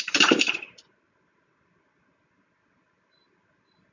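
A short voice sound over the video-call audio in the first second, then near silence.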